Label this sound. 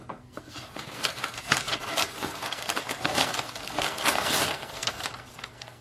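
paper wrapping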